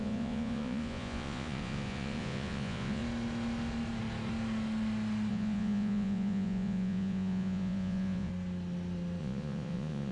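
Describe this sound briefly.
Nissan VQ35DE V6 in a Datsun S30 Z running at a steady cruise.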